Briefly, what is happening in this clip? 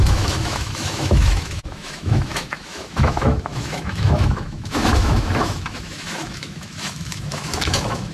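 Dry brush, leaves and branches rustling, crackling and snapping as overgrown undergrowth is cleared by hand and with a long-handled tool.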